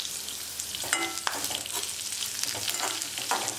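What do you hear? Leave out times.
Green chillies, curry leaves and whole spices sizzling in hot oil in an aluminium kadhai: the tempering (phodni) for poha chivda. A metal slotted spatula stirs and scrapes against the pan.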